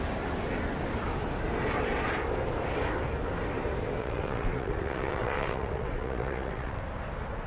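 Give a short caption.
ADAC rescue helicopter Christoph 25, a light twin-engine helicopter with a shrouded tail rotor, flying overhead. The rotor beat and engine sound sweep in pitch as it passes.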